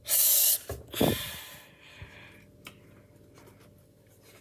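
A person breathing out sharply twice, about a second apart. The first rush of air is short and loud; the second trails off over about a second.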